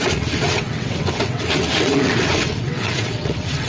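Plastic wrapping on packets of QR-code stands crinkling and rustling as hands sort through them in a cardboard box, with a handful of crisp crinkles.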